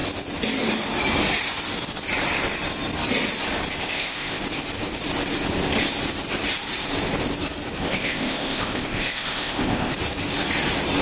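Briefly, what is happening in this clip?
Robotic arc welding: a continuous hiss and irregular crackle from the welding arcs, with a steady high whine over the workshop noise.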